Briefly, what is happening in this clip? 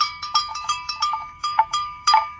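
A metal bell on a grazing water buffalo's neck clanking irregularly.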